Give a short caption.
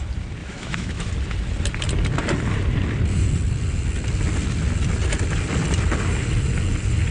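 Wind rumbling on a GoPro's microphone during a mountain-bike ride, with frequent knocks and rattles of the bike running over rough dirt trail.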